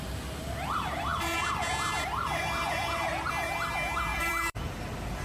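Emergency vehicle siren yelping in a rapid rise and fall, about three cycles a second, over a steady rumble of heavy road traffic, with a couple of short horn blasts. The siren cuts off abruptly near the five-second mark.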